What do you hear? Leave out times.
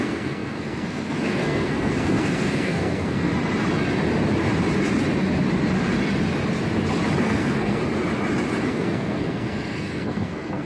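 Freight train of tank cars and boxcars rolling past close by at speed: a steady, loud rumble of steel wheels on rail, with clicks as the wheels cross rail joints.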